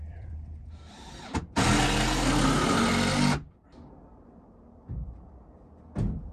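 A power tool runs in one loud burst of about two seconds and stops abruptly, followed by two short knocks.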